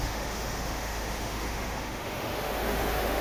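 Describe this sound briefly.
Floodwater rushing across a road.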